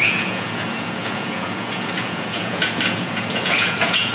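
Metal tool clicks and clinks, several in the second half, from a spanner working nuts on the newly fitted engine, over a steady low mechanical hum.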